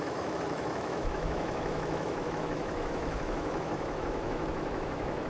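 Ram 3500's 6.7-litre Cummins diesel idling steadily, sounding normal with its exhaust manifold back on and no exhaust leak. Near the end the hood slams shut with one sharp bang.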